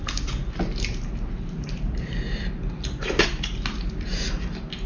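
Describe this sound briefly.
Wet eating sounds as a man eats crab with his fingers: a steady run of small smacks, slurps and clicks from his mouth and the shell.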